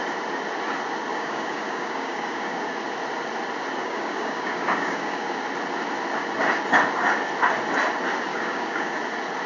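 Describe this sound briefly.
SunRail commuter train heard from inside a passenger coach while running: a steady rolling rumble of wheels on rail.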